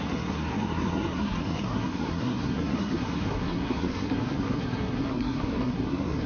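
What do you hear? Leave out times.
Racing go-kart engines at full race pace, heard from on board a kart.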